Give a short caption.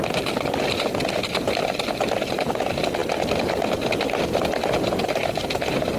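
Continuous rushing and rumbling of wind and movement on a camera carried by a rider on horseback, with the horses' hoofbeats on a dirt trail mixed in.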